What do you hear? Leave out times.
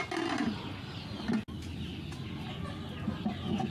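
Chickens clucking and cheeping in short falling chirps, over scattered knocks and clinks of an aluminium cooking pot and its lid being handled and put on.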